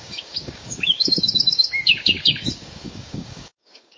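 Songbirds chirping and singing in quick, overlapping notes over a low rustling, cutting off suddenly just before the end.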